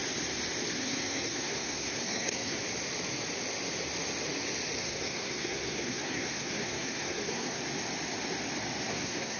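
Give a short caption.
Small creek cascade.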